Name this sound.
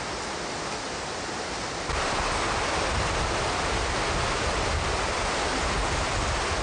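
rushing noise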